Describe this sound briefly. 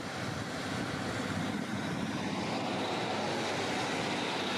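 Two-car Class 155 diesel multiple unit running past on the rails.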